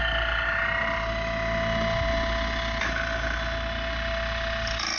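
Grindlux 4000 sawmill blade sharpener running, its grinding wheel motor humming with a steady whine. A sharp click comes about three seconds in. About five seconds in, a loud rasping grind lasting about a second as the stone grinds the gullet of the next tooth on the bandsaw blade.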